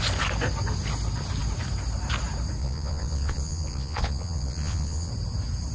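Steady high-pitched chirring of insects, with a few soft footsteps on gravel about a second or two apart.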